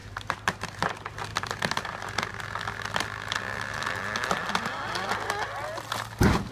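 A large tree trunk section cracking and splintering as it breaks away at the saw cut, with many sharp cracks over several seconds, then one heavy thud near the end as it comes down. A steady low hum runs underneath.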